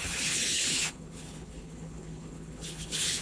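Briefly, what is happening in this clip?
Felt-tip marker drawing on paper.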